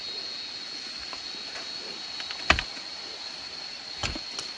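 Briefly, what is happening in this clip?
Steady high-pitched drone of insects in a field.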